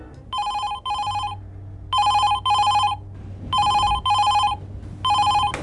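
Telephone ringing with a double ring: three pairs of short two-tone rings, then a single ring cut off near the end by a click as the call is picked up.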